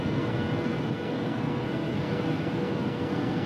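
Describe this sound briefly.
Airliner cabin noise during the descent on approach: the steady rush of the jet engines and airflow heard from a window seat, with a few steady whining tones on top.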